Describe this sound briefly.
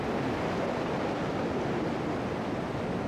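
Waves washing and breaking against boulders at the water's edge, a steady rushing wash mixed with wind buffeting the microphone.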